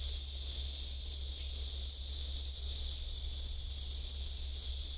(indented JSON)
{
  "title": "五結鄉季新村, Yilan County - In the woods",
  "date": "2014-07-29 10:40:00",
  "description": "In the woods, Hot weather, Cicadas, Birdsong",
  "latitude": "24.67",
  "longitude": "121.84",
  "altitude": "12",
  "timezone": "Asia/Taipei"
}